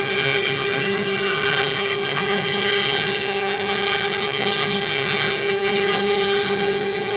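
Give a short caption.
CNC router spindle running steadily with an even whine while a small carving bit cuts a relief into a styrofoam board.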